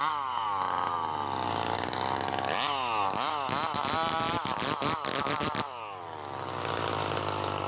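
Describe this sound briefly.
Two-stroke chainsaw cutting branches off a felled log, its engine pitch wavering up and down as it works.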